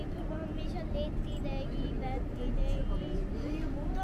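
Steady low rumble of a tram running, heard from inside the car, with a young girl's voice talking over it.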